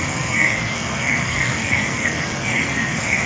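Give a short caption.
Night jungle ambience.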